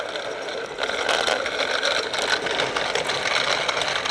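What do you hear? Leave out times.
Onboard road noise from a drift trike coasting down a steep asphalt road: its wheels rolling and sliding on the tarmac in a steady rush.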